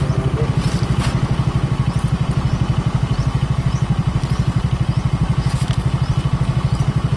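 Small motorcycle engine idling close by: a steady, even, fast low chug.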